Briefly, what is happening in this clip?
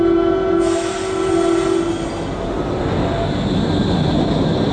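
BVG class IK U-Bahn train at an underground platform.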